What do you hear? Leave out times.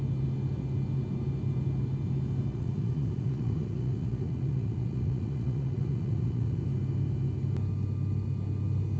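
Cabin drone of an ATR 72's twin turboprop engines and propellers on approach.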